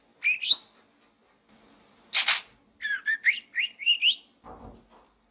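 Budgerigar chirping: two short rising chirps about half a second in, a brief scratchy call, then a quick run of about six rising chirps.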